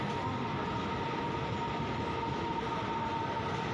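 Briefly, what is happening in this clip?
Indian Railways passenger coaches rolling past on the rails, a steady loud run of wheel-and-rail noise with a thin wheel squeal.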